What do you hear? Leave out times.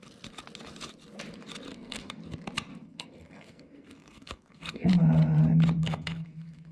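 Thin steel rod prying and scraping at hard pegmatite rock around a beryl crystal: scattered gritty scrapes, ticks and crunches as the rock is worked loose.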